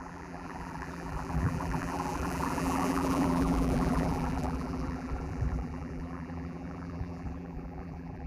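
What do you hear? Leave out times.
A classic Edsel convertible driving by on a paved road.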